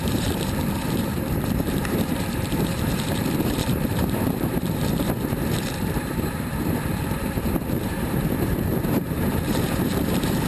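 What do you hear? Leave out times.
Wind buffeting the microphone of a bicycle-mounted GoPro as the rider moves at road speed.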